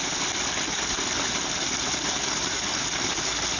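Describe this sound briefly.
Creek water rushing steadily over a small waterfall, an even, unbroken hiss and splash.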